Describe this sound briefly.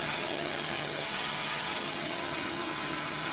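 Benchtop CNC mini-mill's spindle running as a quarter-inch high-speed steel end mill cuts aluminum, with a compressed-air nozzle hissing over the cut.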